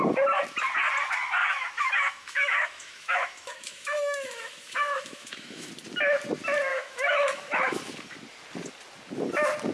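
Rabbit dogs giving tongue while running a rabbit through the brush: a string of short barks and bays from more than one dog, coming in spells with short pauses between.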